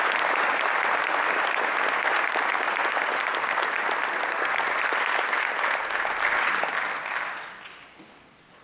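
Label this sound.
applause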